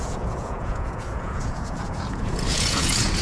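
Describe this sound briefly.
Hands, clothing and climbing gear scraping and rustling against granite while jamming up a crack.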